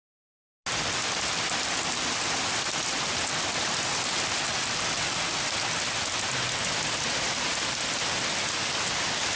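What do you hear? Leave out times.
Heavy rain falling steadily as an even hiss.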